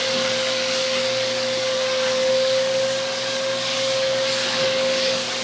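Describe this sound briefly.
A steady high-pitched tone held without a break, over a constant hiss.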